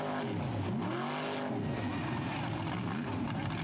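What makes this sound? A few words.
truck engine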